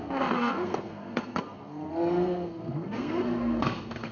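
A performance car's engine revving up and down several times as it drives by, with sharp exhaust pops about a second in and a louder one near the end.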